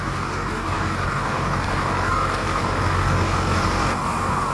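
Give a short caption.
Ford 861 tractor's freshly rebuilt four-cylinder diesel engine running steadily as the tractor drives along a gravel trail pulling a box grader.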